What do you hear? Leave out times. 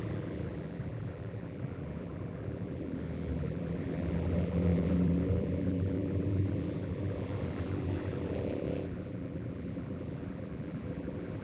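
Engines of vehicles idling in traffic stopped at a red light, a steady low running rumble.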